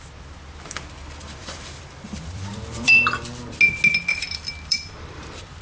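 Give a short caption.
Paintbrush clinking against a hard paint container as it picks up more paint.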